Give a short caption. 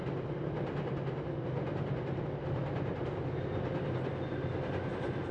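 Virginia Railway Express bilevel commuter train crossing a railroad trestle overhead: a steady rumble of wheels on the rails with clickety-clack.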